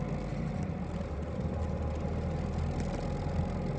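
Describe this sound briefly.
A bus riding along: steady engine and road rumble.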